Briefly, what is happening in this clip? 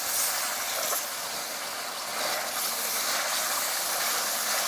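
Curry masala with a bowl of water just added, boiling and sizzling with a steady hiss in a kadai while it is stirred with a metal spatula.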